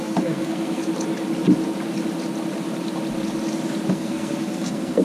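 Steady electric hum of a bass boat's bow trolling motor, with a few light knocks on the deck. The loudest knock comes about one and a half seconds in.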